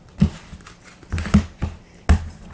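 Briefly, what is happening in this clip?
Baseball trading cards handled by hand: sliding and flicking through a pack, with scattered sharp clicks and taps as cards are set down on a table.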